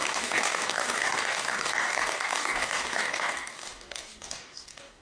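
A crowd applauding, a dense patter of many hands clapping that thins and fades away about four seconds in.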